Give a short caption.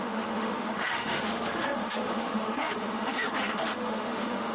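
MIG welder arc crackling and hissing as welds are laid on steel square tubing, in several stretches with short breaks between them.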